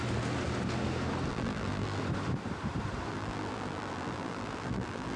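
Diesel locomotive approaching at the head of a passenger train, its engine running with a steady low drone, mixed with wind buffeting the microphone.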